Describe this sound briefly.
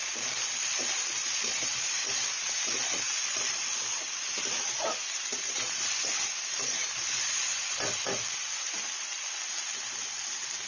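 Cauliflower and potato pieces sizzling in hot oil in a steel kadhai. The steady sizzle is broken by frequent small clicks and scrapes as they are stirred.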